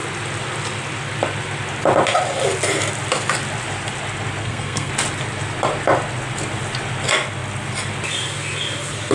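Jaggery syrup bubbling in a nonstick pan, with scattered sharp knocks and scrapes as cooked green gram is tipped in from a bowl and stirred with a spatula.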